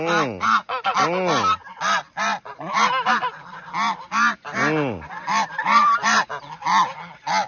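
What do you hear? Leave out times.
Domestic geese honking over and over, call after call, each honk rising and falling in pitch, with short sharp clicks in between.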